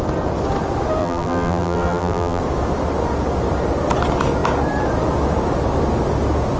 in the night. steps on the stoney footway
a rehearsal of a traditional brass ensemble recorded thru a window outside in the cold winter
soundmap nrw - social ambiences and topographic field recordings
hellweg, bretenbachgelände